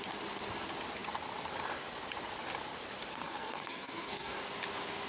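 Crickets chirping in a steady, high, finely pulsed trill, with a few faint ticks.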